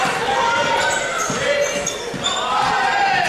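Court sound from an indoor basketball game: a basketball being dribbled on the hardwood floor, with short high squeaks and faint voices echoing in the hall.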